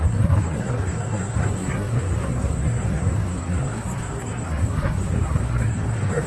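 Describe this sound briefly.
Wind buffeting the microphone of a 360 camera riding along on a moving electric unicycle: a steady low rumble, with a thin steady high whine above it.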